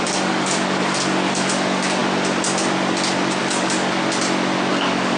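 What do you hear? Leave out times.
A steady mechanical hum, like a shop fan running.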